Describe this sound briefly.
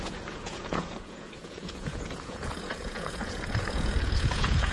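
Mountain bike riding down a rough dirt trail over dry leaves: tyres rolling and crunching, with the bike rattling over bumps.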